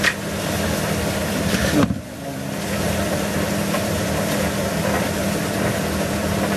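Steak sizzling in a hot frying pan, an even hiss over a steady low hum, briefly dipping a little over one and a half seconds in before carrying on.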